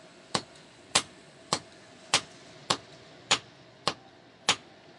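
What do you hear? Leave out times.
Hand hammer forging a red-hot steel blade on a steel anvil block.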